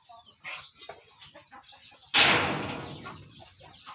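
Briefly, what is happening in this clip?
Chickens clucking, with a faint steady high tone behind them.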